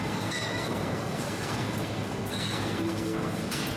Suchsdorf, Kiel, Deutschland - Supermarket
Walking though the aisles of a supermarket, different sounds, people, bone saw at the butcher
iPhone 6s plus with Shure MV88 microphone
4 March, 16:57